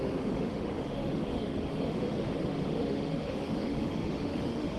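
Steady low rumble and hiss of busy city surroundings, with no single sound standing out.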